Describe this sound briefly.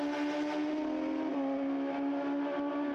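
Motorcycle engine running under way.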